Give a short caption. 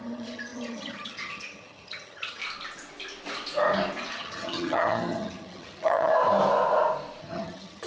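Short, bark-like animal calls in several bursts.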